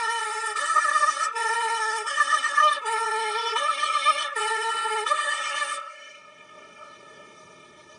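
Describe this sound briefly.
Fire service two-tone sirens sounding in three separate bursts, each alternating between a high and a low tone and cutting off abruptly.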